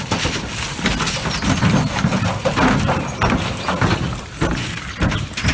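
Footsteps and several dogs' paws on a wooden boardwalk, a stream of irregular knocks on the planks.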